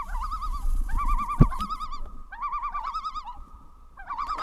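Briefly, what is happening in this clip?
Common loons giving tremolo calls, a rapid quavering laugh repeated over and over by more than one bird, overlapping.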